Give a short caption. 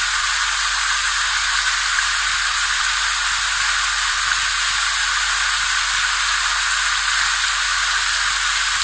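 A boy jumping into a swimming pool.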